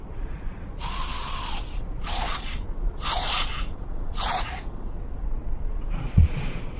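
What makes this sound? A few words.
spray sound effect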